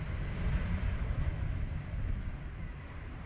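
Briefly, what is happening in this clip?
Embraer ERJ-190's twin CF34 turbofans spooling up to takeoff thrust.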